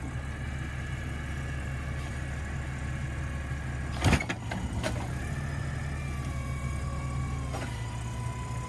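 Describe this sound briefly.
Mack automated side-loader garbage truck running on natural gas, its hydraulic arm whining up and down in pitch as it grabs, lifts and tips a trash cart into the hopper, with several sharp clanks of cart and arm against the body.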